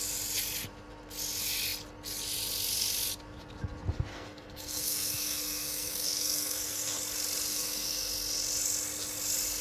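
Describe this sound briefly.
Abrasive paper pressed against a spinning maple workpiece on a wood lathe.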